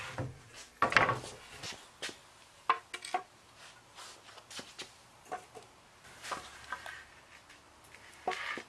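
Aromatic red cedar boards knocking and scraping on a concrete floor as they are set down and shifted into place, a series of separate wooden knocks with the loudest about half a second in. A power saw's noise dies away at the very start.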